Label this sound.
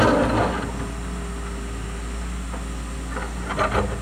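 excavator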